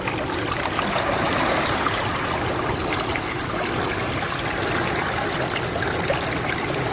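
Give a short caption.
Shallow creek water running and trickling over pebbles and stones, a steady babble with small scattered splashes.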